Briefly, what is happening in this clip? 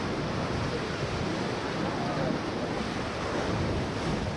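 Whitewater rapid rushing and churning around an inflatable raft, with wind buffeting the microphone.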